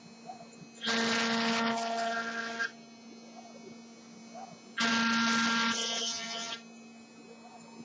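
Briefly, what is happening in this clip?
Router spindle on an MPCNC (Mostly Printed CNC) machine running with a steady hum.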